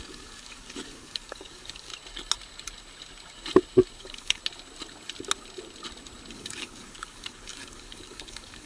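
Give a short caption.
Underwater coral-reef ambience: a steady crackle of dense, irregular clicks and pops over a faint hiss.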